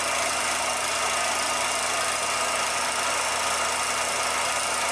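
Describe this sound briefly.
Film projector running: a steady mechanical whir with a constant hum, unchanging throughout.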